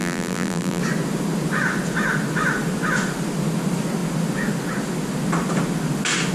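A bird calling outdoors: a quick run of four short calls about two seconds in, then a few fainter ones, over a steady low hum. A single sharp click near the end is the loudest sound.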